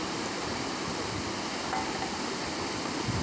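Steady rushing of river water running among boulders, with a single sharp click a little past halfway.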